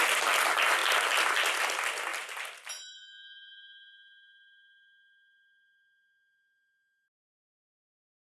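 Audience applause that cuts off abruptly about two and a half seconds in, followed by a single bright chime that rings on and fades away over about four seconds.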